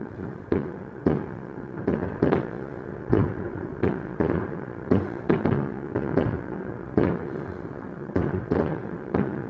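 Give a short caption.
Fireworks display.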